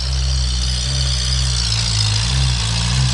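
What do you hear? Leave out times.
Off-road 4x4 engine revving under load while climbing a snowy slope, its pitch rising and falling with the throttle.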